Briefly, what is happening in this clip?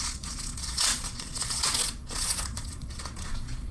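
Crinkling and rustling of trading-card packaging as hands dig into an opened box and pull out a card.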